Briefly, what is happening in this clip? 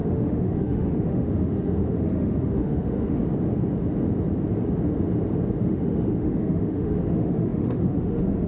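Airbus A320 cabin noise in flight: steady engine and airflow noise heard from a window seat beside the wing-mounted engine, with a constant hum running through it, as the airliner descends on its approach.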